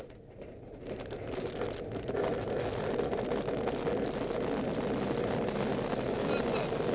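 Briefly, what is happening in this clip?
A glider's takeoff roll on aerotow across a dry lake bed, heard from the cockpit.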